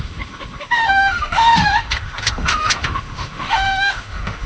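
A rooster crowing twice, about a second in and again near the end, with a few sharp clicks in between.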